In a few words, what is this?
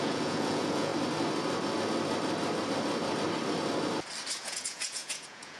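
hand sanding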